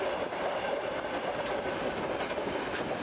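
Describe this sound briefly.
Freight train of open gondola wagons rolling past close by, its wheels running loud and steady on the rails.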